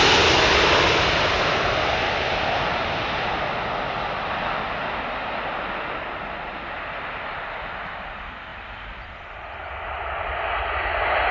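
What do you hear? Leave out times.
Boeing C-17 Globemaster III's four turbofan jet engines as the aircraft passes low on landing approach.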